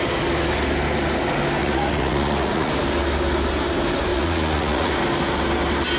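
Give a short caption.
Steady, loud mechanical drone with a constant hum from the food truck's running machinery.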